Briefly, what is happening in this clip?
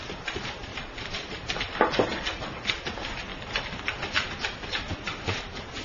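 Puppies' claws clicking and pattering on a hard floor as they walk about: faint, irregular small ticks.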